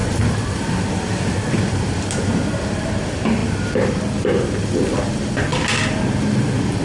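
Plastic spice box being handled: a few sharp clicks and knocks as it is set down and its lid is pulled off, the loudest a little past halfway.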